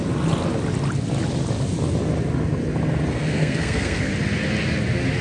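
Small waves lapping at the water's edge, with wind on the microphone making a steady low rumble.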